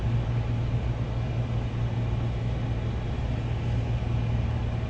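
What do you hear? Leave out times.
Steady low hum with a faint hiss: background room tone, with no distinct sound from the device.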